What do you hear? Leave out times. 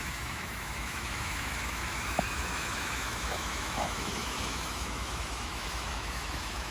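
Peppers, onions and chicken sizzling in hot oil on a wide round steel griddle.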